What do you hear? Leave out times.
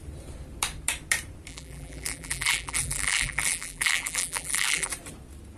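Wooden toy knife cutting plastic toy fruit: a string of short, scratchy rips as the fruit halves pull apart at their hook-and-loop seams, mixed with light taps of knife on plastic, coming in irregular bursts with short pauses between.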